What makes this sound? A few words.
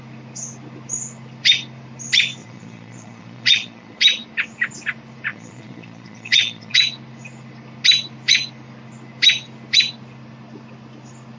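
songbird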